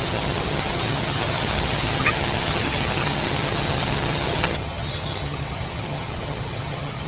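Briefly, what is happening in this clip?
Steady outdoor ambience of an open field: an even rushing hiss with a few faint high chirps and light clicks.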